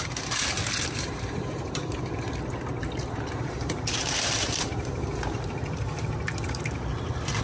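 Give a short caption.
Broth dripping and splashing off boiled chicken pieces as tongs lift them out of a pot, in three short splashy bursts.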